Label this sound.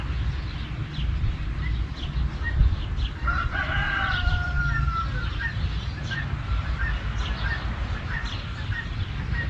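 rooster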